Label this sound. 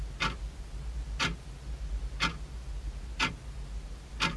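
clock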